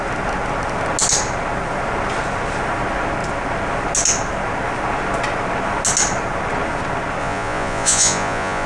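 Dog-training clicker clicked four times, about every two seconds, each a quick double click, marking the dog's correct position for a treat. A steady hiss of room noise runs underneath.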